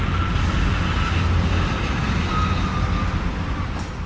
Zuoying, Kaohsiung - Environmental Noise
In the park, Rode NT4+Zoom H4n
左營區 (Zuoying), 高雄市 (Kaohsiung City), 中華民國, 3 March 2012